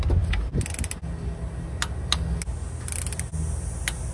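Ratchet wrench clicking in short, irregular runs as bolts are tightened down, over a low steady hum.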